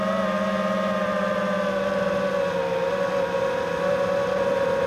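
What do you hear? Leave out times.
The brushless motors and propellers of a 5-inch GepRC Mark4 FPV quadcopter whine at a fairly steady throttle.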